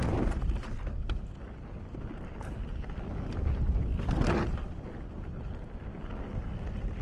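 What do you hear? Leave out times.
Propain Rage Carbon downhill mountain bike ridden fast on a rough dirt trail, heard from a helmet camera: constant wind rush with the rattle and clatter of the bike over rocks.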